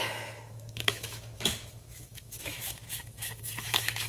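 Pokémon booster pack being handled and opened: a short tearing rustle of the foil wrapper at the start, then a few light clicks and taps as the cards are pulled out and squared up.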